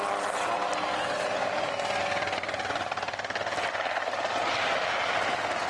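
Small two-blade ultralight helicopter flying low and banking past, its engine buzzing steadily under a fast, even rotor chop.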